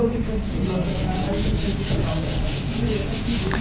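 A whiteboard being wiped clean by hand: quick, even back-and-forth rubbing strokes as writing is erased.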